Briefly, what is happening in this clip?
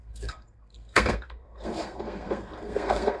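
Crabs being handled and scrubbed in a stainless steel sink by rubber-gloved hands: irregular clacks and knocks of shell against the metal.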